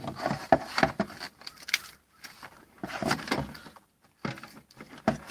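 Handling noise as a power inverter's cable and plastic case are pushed into place among the wiring of a golf cart's engine bay: irregular clicks, knocks and rustles in short clusters, with brief pauses between them.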